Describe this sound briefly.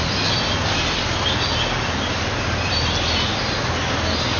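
Outdoor ambience: small birds chirping on and off in the background over a steady low rumble.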